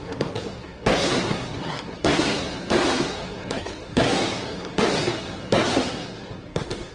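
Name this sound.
fireworks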